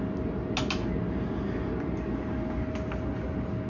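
Two sharp clicks close together about a second in, with a few fainter ticks later: the left/right switch on the Tektronix Type 575 curve tracer's transistor test adapter being flicked between the two test sockets. A steady faint tone and room noise carry on underneath.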